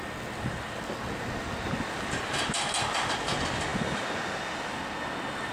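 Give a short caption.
Airbus A320-family airliner's twin jet engines at takeoff power during the takeoff roll and climb-out.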